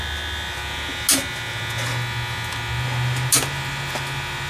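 A steady electrical buzz with two sharp clicks, one about a second in and one past three seconds, from a hand working at the distributor of an air-cooled VW engine.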